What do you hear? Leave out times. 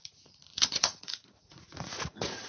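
Handling noise as a charger is unplugged from a power strip and gathered up: irregular clicks, knocks and rustles of plastic, cable and bedding.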